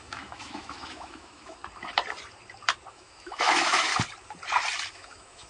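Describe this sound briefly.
Shallow muddy water splashing and sloshing as a person wades and dips a plastic bucket, with scattered sharp clicks and squelches.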